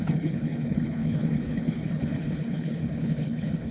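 An engine running steadily at an even pitch, with no change in speed.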